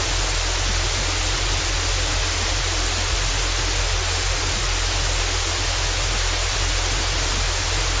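Loud, steady hiss with a low hum beneath it, unchanging throughout, with no separate sounds in it.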